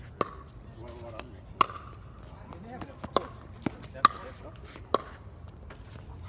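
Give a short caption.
Pickleball rally: sharp pops as paddles strike the plastic ball back and forth, about six hard hits.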